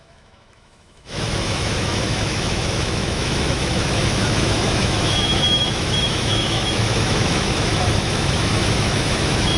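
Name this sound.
ambient noise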